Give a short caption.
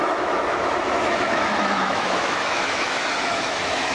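A passenger train hauled by an HŽ series 1142 electric locomotive running past at speed, a loud steady rolling of steel wheels on rail.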